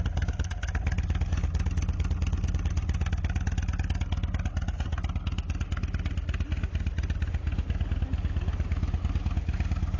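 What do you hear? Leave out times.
Harley-Davidson Twin Cam 96 V-twin of a 2007 Ultra Classic Electra Glide idling steadily.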